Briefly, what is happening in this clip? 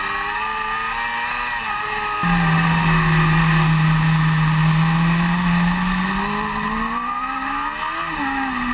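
Onboard sound of an open-wheel dirt-track race car's engine at racing speed, its pitch rising and falling over and over as it lifts for the turns and pulls down the straights.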